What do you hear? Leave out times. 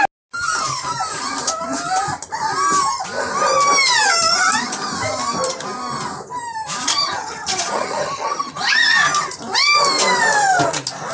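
A litter of young puppies whining and squealing, many short rising-and-falling cries overlapping one another.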